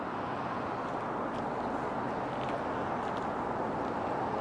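Steady rushing noise of road traffic, even and unbroken.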